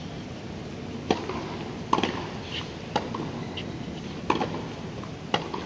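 Tennis rally: five sharp pops of the ball off the rackets and the court, roughly a second apart, over a faint steady background hum.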